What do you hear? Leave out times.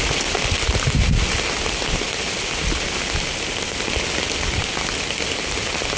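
Steady rain falling on a surface, an even hiss of drops.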